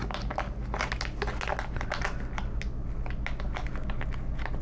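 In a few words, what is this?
plastic wrapper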